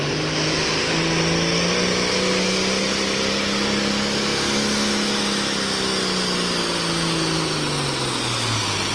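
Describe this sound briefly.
Pro Farm John Deere pulling tractor's diesel engine running flat out under load as it drags the pulling sled.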